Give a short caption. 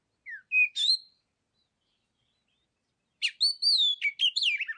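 Oriental magpie-robin (kacer) singing loudly.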